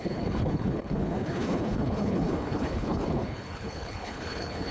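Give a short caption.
Freight train behind a diesel locomotive rolling past on a curve.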